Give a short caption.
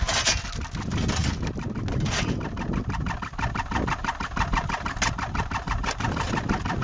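Fritz Clemens dry washer running: a steady, fast mechanical chatter. Louder rattles come a few times as gravel and dirt are shovelled onto its screen.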